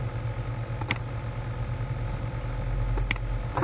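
Steady low background hum with three short isolated clicks at the computer: one about a second in and two near the end.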